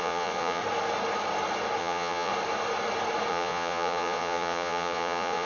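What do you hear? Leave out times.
Kaffelogic hot-air coffee roaster running mid-roast: its fan blows a steady whir and hiss of air through the roast chamber, with a faint even hum underneath.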